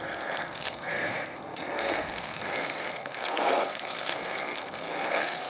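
Steel snow chains on a blue cable frame jangling as they are carried, the links clinking and knocking together in quick irregular clicks.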